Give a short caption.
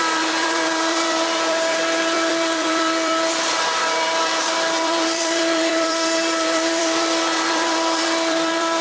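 Hoover Quik Broom S2141 stick vacuum running, a stupidly loud, steady pitched whine with a stack of overtones and scattered faint ticks over it. The owner puts the noise down to shipping damage: either the motor knocked out of balance or a busted fan.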